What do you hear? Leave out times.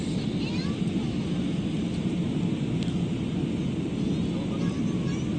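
Steady low roar inside a Boeing 777-300ER's passenger cabin in flight, engine and airflow noise heard from a seat.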